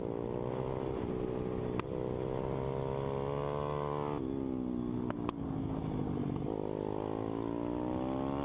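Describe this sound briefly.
Onboard sound of a pitbike's single-cylinder four-stroke engine at racing pace. The revs climb through the gears and drop sharply several times as the rider brakes and shifts down for corners.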